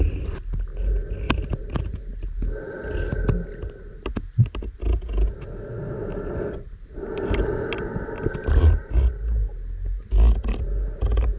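Muffled underwater sound of a freediver swimming: water rushing past the camera, uneven low thumps and rumbling, and scattered sharp clicks.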